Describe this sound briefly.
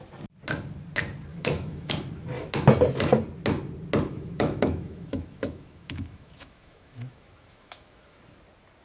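Hammering.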